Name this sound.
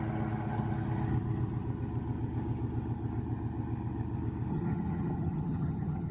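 truck engine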